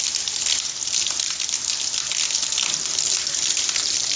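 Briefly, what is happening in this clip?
A steady gush of water pouring from an open overhead tap and splashing onto a wet concrete floor.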